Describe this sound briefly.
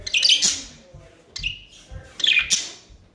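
Pet budgerigars chirping at close range.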